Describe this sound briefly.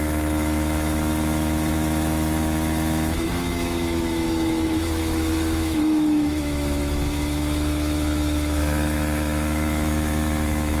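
Engine of a 300-class racing motorcycle held high in the revs on track.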